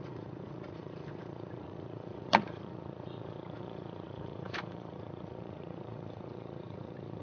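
Small boat engine idling steadily, with one sharp knock about two and a half seconds in and a softer one about two seconds later.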